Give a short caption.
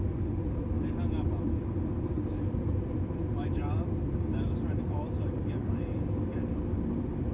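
Steady engine and tyre drone heard inside a car's cabin while cruising at highway speed, with faint, indistinct voices underneath.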